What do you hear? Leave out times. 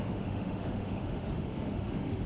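Fifth-generation Chevrolet Camaros cruising, with a steady rush of road and wind noise at the car's flank.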